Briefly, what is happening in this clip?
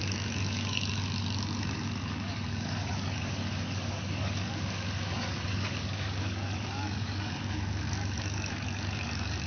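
A steady low engine drone running without change, with faint voices in the background.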